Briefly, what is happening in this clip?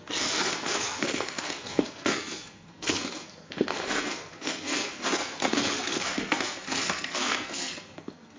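Plastic model toy trains crunching and cracking under leather cowboy boots, a dense, irregular run of sharp snaps and crackles of breaking plastic.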